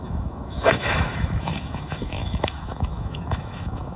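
Golf club striking a ball off the turf: a single sharp crack about a second in.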